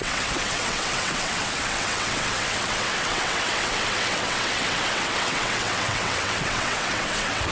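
Mountain stream rushing and cascading over rocks: a steady, even rush of water, swelling a little partway through. A couple of light knocks sound over it.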